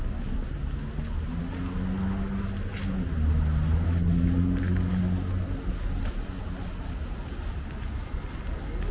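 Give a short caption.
Road traffic on a city street: a steady rumble of passing cars.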